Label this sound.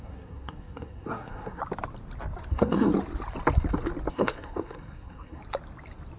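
crab trap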